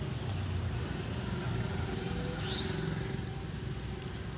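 Steady street traffic: motor vehicles running past on the road.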